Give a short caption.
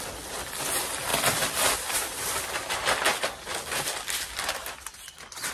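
Sheep moving about in the pen.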